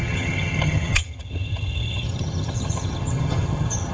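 One sharp snap about a second in: hand wire cutters biting through a stiff wire, over low steady outdoor background noise that drops away just after the snap and slowly returns.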